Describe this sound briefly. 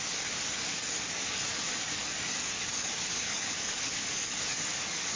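Water pouring down a concrete weir into a churning pool: a steady, unbroken rush with a strong hiss.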